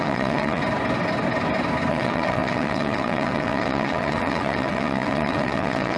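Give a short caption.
Diesel bus engine idling steadily, the engine of a 2010 Scania K280 city bus.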